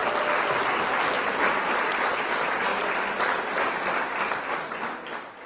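A group of people applauding, steady dense clapping that fades out over the last second.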